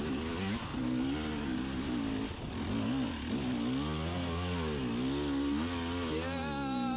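2020 KTM 300 XC TPI's fuel-injected two-stroke single revving up and down under load on a hill climb in third gear, its pitch rising and falling over and over as the throttle is worked. It revs higher near the end.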